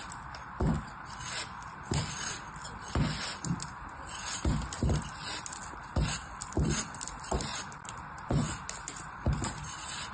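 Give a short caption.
A thin metal blade slicing through a packed block of kinetic sand.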